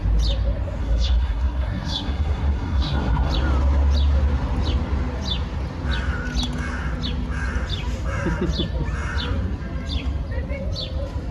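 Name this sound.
bird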